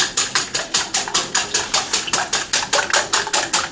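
Wire balloon whisk beating egg whites by hand in a glass bowl, the wires clicking against the glass in a fast, even rhythm of about eight strokes a second as the whites are whipped to stiff peaks.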